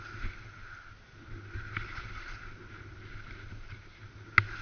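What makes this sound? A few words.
skis on snow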